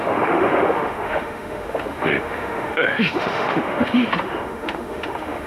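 Steady wind and sea noise on a small open boat. From about one and a half seconds in it is joined by a run of sharp crackles and clicks, with a few brief squeaky tones among them.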